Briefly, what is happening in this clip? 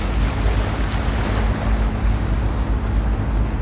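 Wind buffeting the microphone and small waves washing onto a pebble beach.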